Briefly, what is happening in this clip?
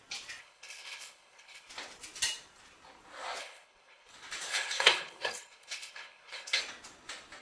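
Rusty steel brackets, nuts and bolts clinking and knocking as they are handled.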